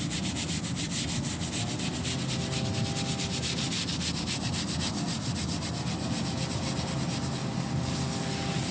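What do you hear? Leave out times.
SOS steel-wool soap pad scrubbing the white sidewall of a rubber tire by hand: a steady, rapid scratchy rubbing.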